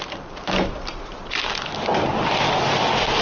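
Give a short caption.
Knocks from handling material on wooden floor joists.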